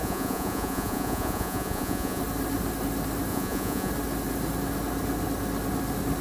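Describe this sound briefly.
Kubota combine harvester running steadily while its unloading auger pours threshed rice into a sack.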